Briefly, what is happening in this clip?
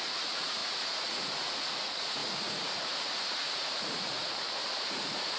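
Vedikettu fireworks: firecrackers bursting so fast that the cracks run together into a loud, unbroken crackle, with many deeper single bursts standing out through it.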